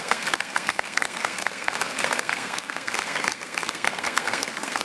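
Audience applauding, a dense, steady run of hand claps, greeting the announcement of the winners.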